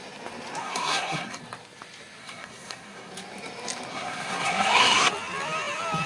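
12V electric kids' ride-on jeep (WN-1166) driving over a bumpy dirt yard, its plastic wheels crunching on grit with scattered clicks and knocks. A voice calls out twice, loudest about four and a half seconds in.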